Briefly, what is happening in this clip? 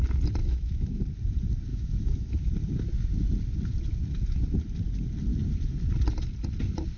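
Mountain bike rolling fast down a dirt forest trail: a steady low rumble of knobby tyres and wind on the camera microphone, with frequent knocks and rattles from the bike going over bumps.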